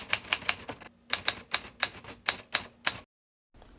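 A run of sharp mechanical clicks like typewriter keystrokes, about four or five a second, with a short break about a second in; they stop a little past three seconds in.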